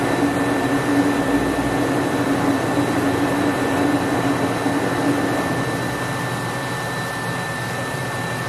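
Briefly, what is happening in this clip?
Hand-held gas torch flame burning with a steady rushing noise while it heats a brass radiator tank to flow solder under a bracket.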